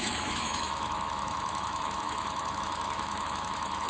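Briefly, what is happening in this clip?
Wood lathe running with a steady motor whine as a hand-held turning tool cuts into a spinning tree-stump vase blank, the scraping cutting noise swelling in several louder bursts.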